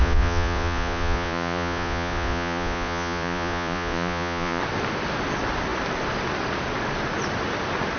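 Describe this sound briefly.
Steady rain falling, heard as an even hiss.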